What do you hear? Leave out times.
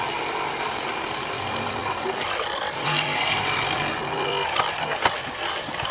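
Hollow-chisel mortising machine running, its chisel and auger plunging again and again into a hardwood beam to cut a mortise.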